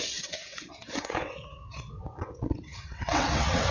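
Close-up eating sounds of roasted chicken: irregular chewing, crunching and wet mouth clicks, with a breathy hiss near the end.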